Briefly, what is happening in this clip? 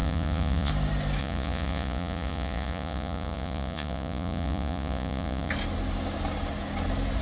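Jeep Wrangler Rubicon on 40-inch tires crawling slowly over rocks, its engine running at low revs and rising and falling a little as the driver feeds throttle. A few light clicks sound over the engine.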